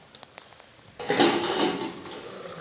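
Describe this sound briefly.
Curry simmering in a steel pot over a wood fire, a steady bubbling hiss.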